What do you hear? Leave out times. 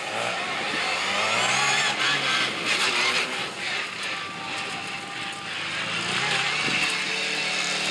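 Small stunt car (a Mini) on a gymkhana run.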